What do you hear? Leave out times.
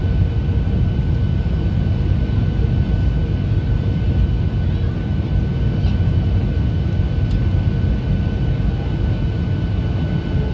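Airliner cabin noise during landing: a steady engine and airflow rumble with a constant high whine.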